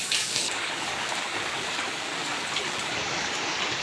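Heavy rain falling steadily on a wet concrete courtyard, a dense even hiss of pouring water with no wind.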